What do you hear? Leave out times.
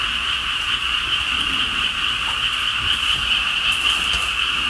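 A steady chorus of frogs calling throughout.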